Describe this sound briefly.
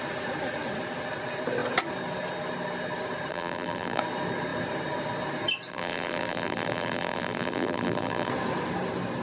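Metal lathe running with a large four-jaw chuck spinning a truck axle shaft, set against a wire pointer to check how true it runs: a steady machine hum of several tones.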